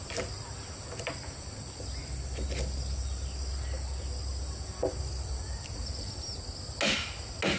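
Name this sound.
saw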